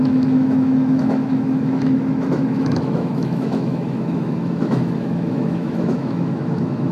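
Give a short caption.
KiHa 54 diesel railcar heard from inside the cabin while under way: the diesel engine's steady drone with wheels clicking over the rails now and then.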